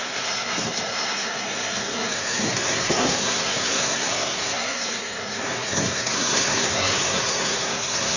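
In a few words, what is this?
vacuum cleaner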